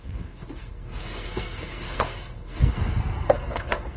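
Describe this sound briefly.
Hands handling a plastic project box on a wooden workbench as its lid is opened.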